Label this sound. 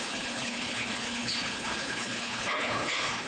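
machinery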